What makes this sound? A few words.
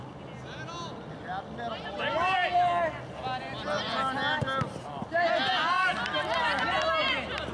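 shouting voices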